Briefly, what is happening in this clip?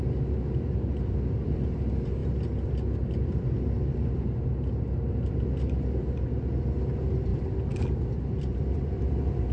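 Steady engine and tyre rumble of a vehicle driving along the highway, heard from inside the cab.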